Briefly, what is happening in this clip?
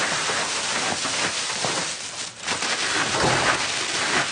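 Plastic bags rustling and crinkling as hands rummage through them: a continuous run of irregular crackles.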